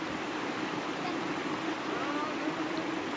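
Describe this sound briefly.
Shallow river running over and between rocks: a steady rushing of water.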